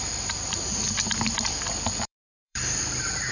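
Steady high-pitched drone of a forest insect chorus, with a few sharp clicks about a second in. The sound cuts out for half a second a little past halfway.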